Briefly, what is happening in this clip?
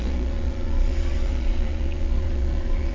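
Steady electrical mains hum with a few faint steady tones above it, typical of a microphone and amplifier setup left open.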